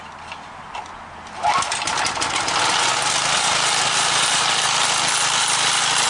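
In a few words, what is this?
stump grinder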